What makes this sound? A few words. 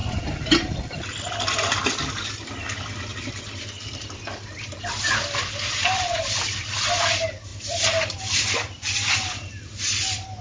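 scraping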